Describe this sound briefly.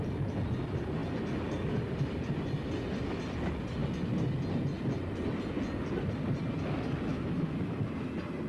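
Southern Pacific freight cars rolling past at speed: a steady rumble of steel wheels on the rails with a clickety-clack over the rail joints.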